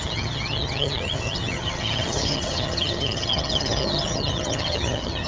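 Caged towa-towa seed finch singing: a fast, unbroken run of sharp chirped and whistled notes, phrase after phrase.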